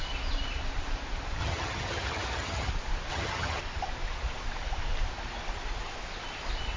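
River water flowing, with wind rumbling on the microphone. A short run of high chirps comes twice, near the start and near the end.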